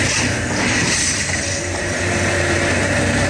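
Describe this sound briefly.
Diesel engines of hydraulic grapple excavators running steadily under load, with a few short knocks from the grapple working the boat hulls.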